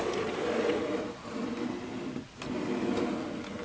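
A small OO gauge model wagon pushed slowly by hand along model railway track, its wheels rolling on the rails while a pen taped to its side drags along paper, making a steady rolling, scratching sound. The sound dips briefly about two and a half seconds in.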